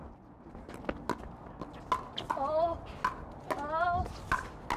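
Pickleball paddles striking a plastic pickleball back and forth in a rally: a string of sharp pops, about one a second, some coming in quick pairs.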